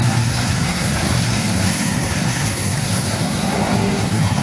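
Demolition derby cars' engines running together, with one revving up and down about three and a half seconds in.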